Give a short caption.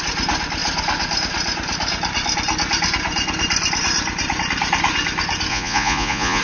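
A small engine idling steadily, with a rapid, even beat.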